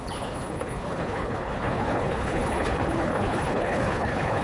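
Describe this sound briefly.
A minibus driving up a dirt road, its engine and tyres growing steadily louder as it approaches and draws level.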